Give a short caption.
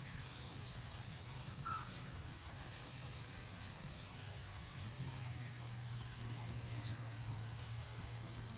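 Steady high-pitched chirring drone of insects, cricket-like.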